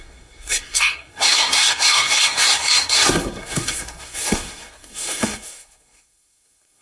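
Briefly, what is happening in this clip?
Mechanical tool sounds.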